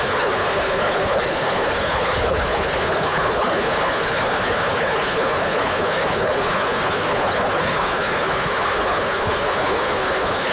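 Lottery draw machine mixing its numbered balls: a steady, dense clatter of balls tumbling against one another and the chamber walls.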